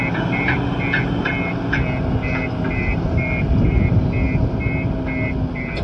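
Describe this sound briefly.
JCB Xpert backhoe loader's diesel engine running steadily under load while the machine works soil with its front bucket.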